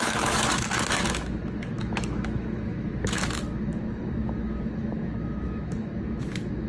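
A loud rustle lasting about a second and a half, a shorter rustle near the middle, and scattered light clicks and taps over a low steady room hum.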